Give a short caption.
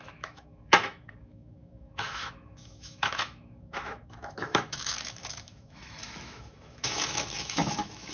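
Round resin diamond-painting drills rattling and clinking as they are poured into and handled in small plastic storage containers, in a series of short bursts of clicks and rattles with quieter gaps.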